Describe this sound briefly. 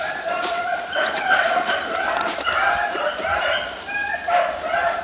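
A pack of rabbit hounds baying together on a rabbit's track: a steady run of overlapping drawn-out bawls from several dogs at once.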